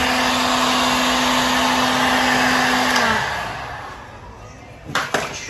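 Hand-held heat gun blowing hot air to soften vinyl wrap film: a steady hiss with a low hum, switched off a little under three and a half seconds in and fading away. Two short clicks follow near the end.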